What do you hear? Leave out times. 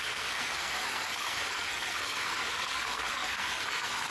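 Whole tilapia deep-frying in hot oil in a metal roasting pan: a steady, dense crackling sizzle.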